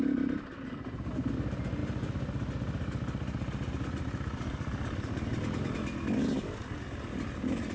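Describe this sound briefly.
Yamaha YZ125X two-stroke dirt bike engine running and revving up and down on the trail.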